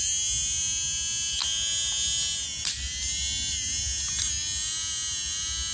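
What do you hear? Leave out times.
Small electric motor of a motorized toy Thomas train running with a steady high whine after a few handling clicks.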